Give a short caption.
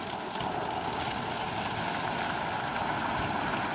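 Heavy machine engine running steadily while a wooden farm silo tips over, with scattered faint cracks.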